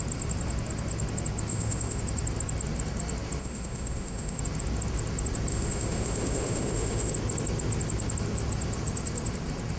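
Insects chirping in the dry grass: a high-pitched, steady, fast pulsing of several chirps a second, over a faint low rumble.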